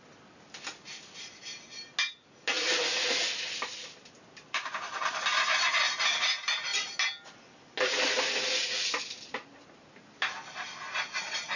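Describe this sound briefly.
Metal soil scoop scraping into a plastic bowl of granular akadama and kiryu bonsai soil and pouring it out, the gritty grains rattling and clinking in about five or six separate scoopfuls.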